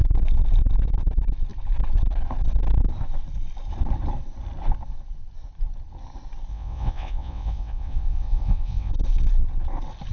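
Wind buffeting the microphone over the rumble and rattle of a GT Zaskar LE aluminium hardtail mountain bike riding fast down a dirt forest trail, with knocks as it goes over bumps. It eases off about a third of the way in as the bike turns onto singletrack, and picks up again near the end.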